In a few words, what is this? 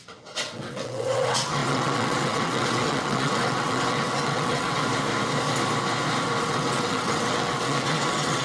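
dough roller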